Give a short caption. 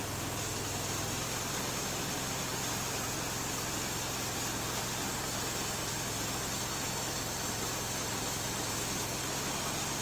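Small gasoline engine driving a homemade bandsaw mill, running steadily at speed while the blade saws a black walnut log.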